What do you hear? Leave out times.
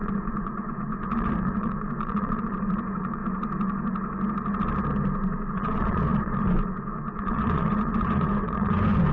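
Motorcycle engine running steadily at low speed and idling, with scattered short clicks and knocks.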